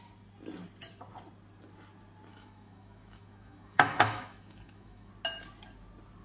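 Metal fork clinking and scraping against a glass salad bowl in scattered taps. The two loudest knocks come about three and a half seconds in, and a clink with a short ring follows about a second and a half later.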